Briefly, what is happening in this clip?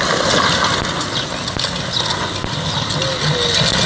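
Pedal-powered four-wheel quad kart rolling across a grass lawn.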